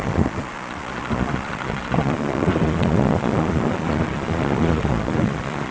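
Wind buffeting the camcorder microphone: a low, uneven rumble that swells and fades, heaviest in the middle.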